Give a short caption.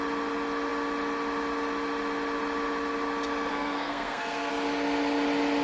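Steady electrical hum from running equipment, made of several constant tones.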